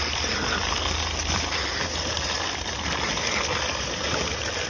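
Plastic toy tractor and trailer pushed by hand along a concrete ledge: a faint, steady rolling noise from the small plastic wheels, with a few light clicks.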